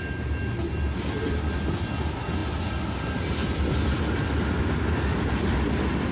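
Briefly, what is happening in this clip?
Freight train cars, covered hoppers and tank cars, rolling steadily past: wheels rumbling and clicking over rail joints, with a faint steady high-pitched tone above the rumble.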